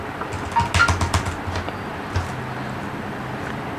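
Computer keyboard keys tapped a few times in the first half, short separate clicks, followed by a faint steady low hum.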